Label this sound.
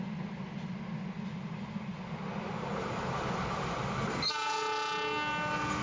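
train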